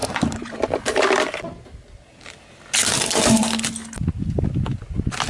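Car tyre rolling over and crushing objects in three short bursts of crunching and crackling: a metal oil tin buckling with metallic crinkles, then a plastic toy car cracking, then a cardboard egg carton being flattened near the end.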